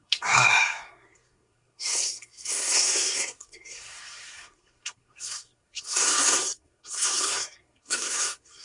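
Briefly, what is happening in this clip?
Noodles of jjamppong, spicy Korean noodle soup, being slurped from chopsticks in several long slurps, with chewing between them.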